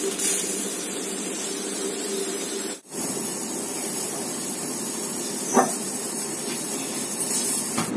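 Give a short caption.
Pressure cooker on a gas stove, steam hissing steadily from its weight valve while dal cooks inside.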